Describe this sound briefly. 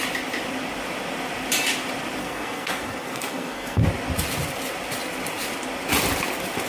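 Household things being handled and moved about a plastic storage box: scattered knocks and rustles.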